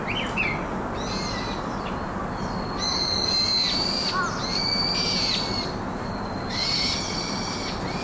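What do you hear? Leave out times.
Wild birds calling: repeated high arching whistled notes.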